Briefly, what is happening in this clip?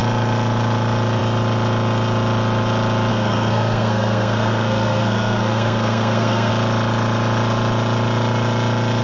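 Old V8 diesel truck engine heard from inside the cab while driving, running at a steady engine speed with a deep, even drone.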